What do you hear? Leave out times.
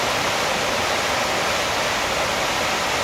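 Floodwater of the Los Angeles River rushing and churning through its concrete channel, a steady, unbroken roar of water.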